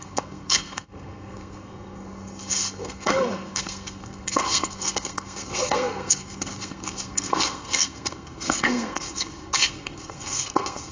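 Tennis rally on a hard court: sharp pops of racket strings hitting the ball and the ball bouncing, starting about two and a half seconds in and coming every second and a half or so, loudest when the near player strikes the ball.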